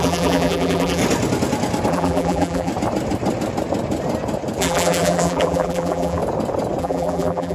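Boat motor running steadily at low speed, a continuous pulsing engine sound, as the boat nears the riverbank.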